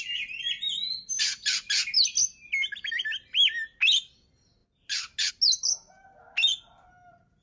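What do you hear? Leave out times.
Oriental magpie-robin (kacer) singing loudly in bursts of varied whistles and rapid chattering trills, with short pauses between phrases.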